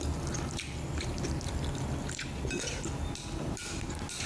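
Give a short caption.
Close-up eating sounds: chewing and small wet mouth clicks, with fingers working rice and fried milkfish on a plate.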